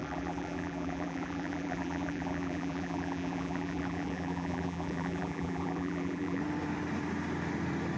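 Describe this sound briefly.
Shantui crawler bulldozer's diesel engine running steadily under load as the dozer pushes soil.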